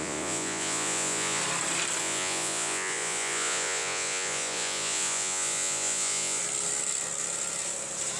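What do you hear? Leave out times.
Small gasoline engine of land-clearing equipment running steadily at working speed.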